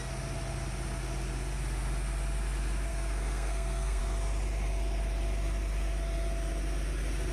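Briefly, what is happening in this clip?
Heavy diesel road-paving machinery running steadily: an asphalt paver and tipper truck at work, with a heavier low rumble building through the later part.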